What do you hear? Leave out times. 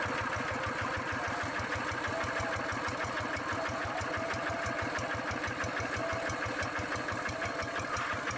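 Kubota RD 85 walking hand tractor's single-cylinder diesel engine running with a steady, rapid, even firing beat.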